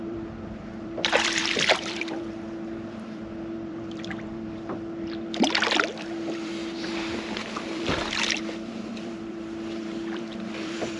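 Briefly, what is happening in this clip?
Bow-mounted electric trolling motor humming steadily.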